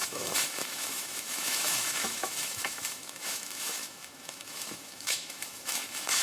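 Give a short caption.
Rustling and scraping in dry leaf litter on a forest floor as two men work at the ground and handle sticks.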